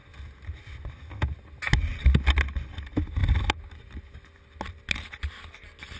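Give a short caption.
Handling noise on an action camera.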